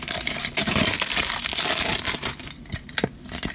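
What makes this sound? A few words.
plastic wrap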